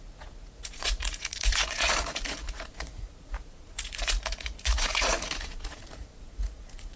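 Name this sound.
card pack wrapper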